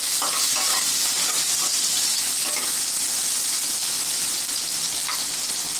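Chopped onions sizzling in hot oil in a kadai, a steady hiss, with a spatula scraping against the pan now and then as they are stirred.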